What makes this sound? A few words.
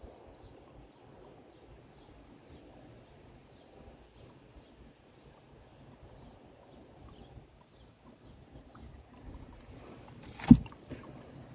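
bird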